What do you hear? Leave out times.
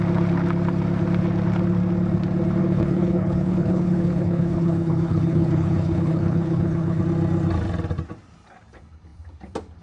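Exhaust of a Dodge Shelby Z's turbocharged four-cylinder, heard from beneath the car while it drives: a steady drone over road noise.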